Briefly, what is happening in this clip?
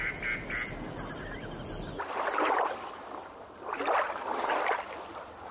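Bird calls in abruptly changing sections.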